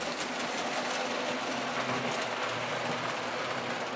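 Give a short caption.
Electric O-gauge toy trains running on the track: a steady electric motor whir and hum with wheel clatter on the metal rails.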